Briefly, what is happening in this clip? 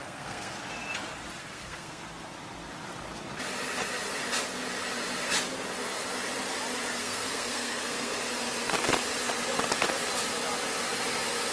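Diesel engine of a tanker truck working up a steep hairpin bend, growing louder as it comes close.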